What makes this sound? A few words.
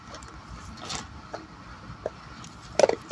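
clicks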